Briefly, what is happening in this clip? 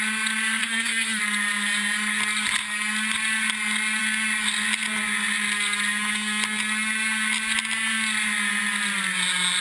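Electric motor and propeller of a Firebird Stratos R/C plane, heard close up from a camera on the plane.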